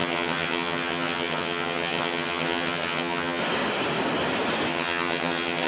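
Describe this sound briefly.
Steady, unbroken roar of the KSLV-II (Nuri) third-stage 7-tonne-class liquid-oxygen/kerosene rocket engine in a long static firing, a loud rushing noise that does not let up.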